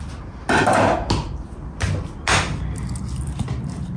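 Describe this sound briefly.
Food-preparation handling sounds.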